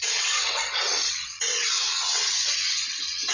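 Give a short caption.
A spatula stirring and scraping chicken in a thick masala against the sides of a kadai, in several abrupt strokes, over a steady sizzle of the frying masala.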